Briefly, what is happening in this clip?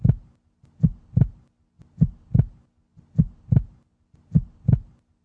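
Recorded heartbeat sound.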